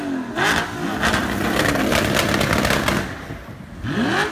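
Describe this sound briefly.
A custom 996 Porsche 911 Turbo and an Armytrix-exhausted Audi R8 revved in turn while standing.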